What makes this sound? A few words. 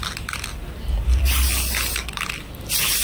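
spray can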